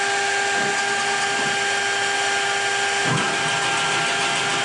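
CNC router spindle running at speed with its bit at the surface of a wood board: a steady whine of a few constant tones over an even hiss.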